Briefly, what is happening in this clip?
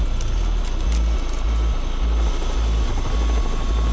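Helicopter running with its rotor turning, a steady low pulsing beat of the blades over the turbine noise.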